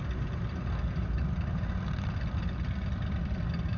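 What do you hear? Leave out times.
Motorcycle engines running at low revs in a slow-moving pack of bikes, a steady rumble.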